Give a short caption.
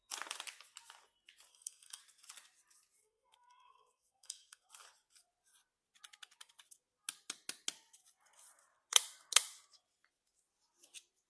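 A Kinder Joy egg being unwrapped by hand: foil and paper wrappers crinkling and tearing, and the plastic egg and toy parts clicking, with several sharp plastic snaps.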